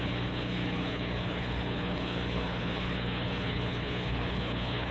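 Micro Pitts S1 model biplane's motor and propeller running steadily, picked up loud and buzzy by the onboard camera: a steady drone of constant pitch with several evenly spaced tones.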